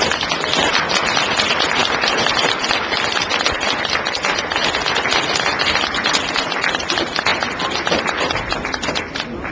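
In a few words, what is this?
applause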